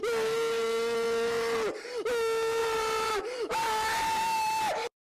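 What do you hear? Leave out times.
A man's voice holding four long, drawn-out yells, each at a steady pitch after a short scoop, the last one pitched higher.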